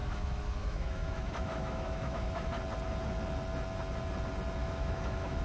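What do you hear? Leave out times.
Onboard sound of a Formula One car's turbocharged V6 at speed on a straight. The engine note climbs briefly.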